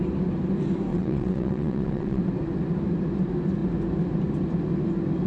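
Steady cabin noise of an Airbus A320 taxiing after landing: a constant low hum over a deep rumble.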